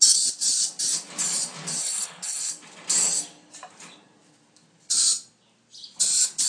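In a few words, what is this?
lory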